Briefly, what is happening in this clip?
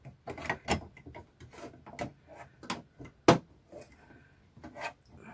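Irregular clicks and knocks of plastic and metal parts as a Singer 360 knitting machine's knit contour module is worked loose, its release lever moved and the unit rotated out of its mount.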